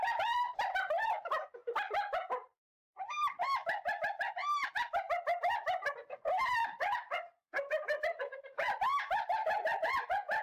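Spotted hyena giggling: rapid runs of short, pitched notes that rise and fall, about five a second, breaking off briefly twice and stopping just before the end.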